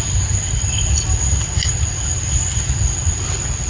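Outdoor forest ambience: a steady high-pitched insect drone over a low rumble, with one sharp click a little under two seconds in.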